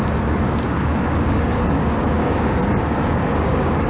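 Steady cabin noise of an Airbus airliner in cruise: an even rush of airflow and engine noise, heard from a passenger seat inside the cabin.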